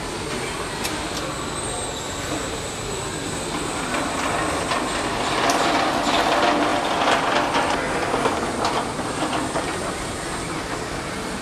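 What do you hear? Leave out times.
Hand pallet truck being wheeled over concrete with a pallet on its forks, wheels and forks rattling and clicking.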